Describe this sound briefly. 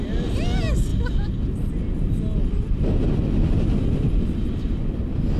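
Wind buffeting the camera microphone in paraglider flight.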